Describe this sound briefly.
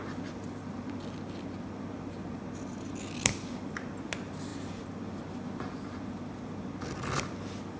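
Scissors snipping satin ribbon, trimming the tails of a bow: a few faint, separate snips.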